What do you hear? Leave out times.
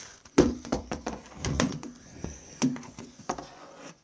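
Scattered knocks, bumps and handling noise of someone moving things about in a small room.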